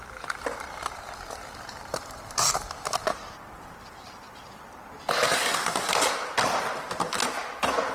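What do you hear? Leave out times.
Skateboards rolling over stone paving tiles, with sharp clacks of boards popping, landing and trucks striking a ledge. The rolling comes in two longer runs, with quieter gaps between tricks.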